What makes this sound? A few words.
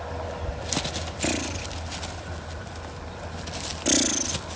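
rustling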